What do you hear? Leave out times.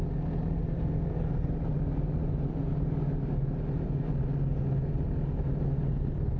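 Ski-Doo snowmobile engine running steadily at speed, heard from the rider's seat as an even low drone.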